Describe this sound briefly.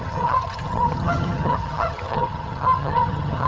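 A flock of geese honking.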